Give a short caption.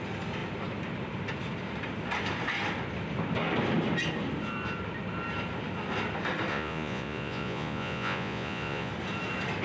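Heavy demolition machinery running.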